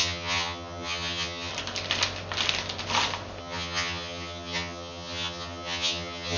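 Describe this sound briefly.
Flip-flop soles stepping on and crushing cream puffs spread on a plastic sheet.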